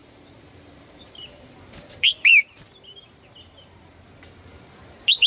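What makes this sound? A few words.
bulbul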